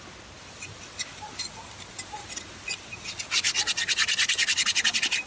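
Quick back-and-forth hand rubbing, about ten strokes a second, for about two seconds starting a little past halfway; before it only a few faint ticks.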